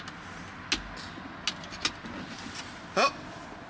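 Several small, sharp clicks and taps, the loudest about a second in, from hands working a wiring connector onto the all-terrain control module inside a car's center console.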